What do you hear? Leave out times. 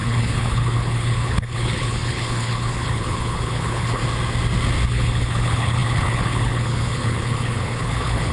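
Small propeller plane's engine droning steadily, heard from inside the cabin.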